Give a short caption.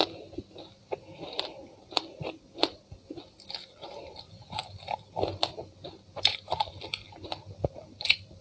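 Close-up chewing and crunching of a mouthful of sesame seeds.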